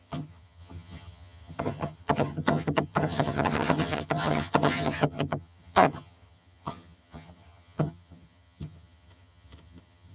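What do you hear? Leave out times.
Hockey stick and pucks clacking on a wooden shooting board.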